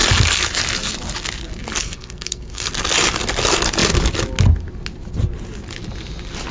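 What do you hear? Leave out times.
Foil trading-card pack wrappers crinkling and tearing as packs are ripped open by hand.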